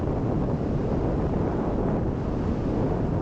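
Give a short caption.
Heavy wind buffeting the microphone on a moving motorcycle, with the Honda CB650R's inline-four engine running steadily underneath.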